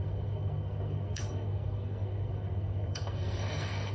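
Steady low hum of a small room, with a single light click about one and a half seconds in. Near the end another click is followed by a soft breathy hiss, a breath out while tasting a sip of beer.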